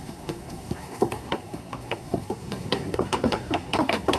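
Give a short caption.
Kitchen knife chopping raw tuna on a plastic cutting board: sharp, irregular knocks.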